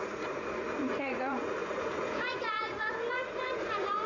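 A young girl's high voice in short vocal sounds, twice, over a steady whirring background noise.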